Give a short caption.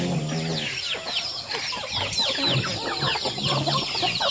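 A flock of chickens clucking, with a constant chatter of quick, high, falling peeps over low short clucks.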